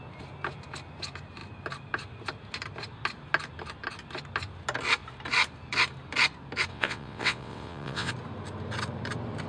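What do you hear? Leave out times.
Flathead screwdriver tip scraping caked dirt and grime off a steering rack's metal housing.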